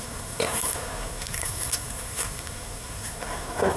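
Masking tape being peeled off a model rocket's fins and body tube: a sharp snap at the start, then scattered short tearing ticks and a brief rip near the end.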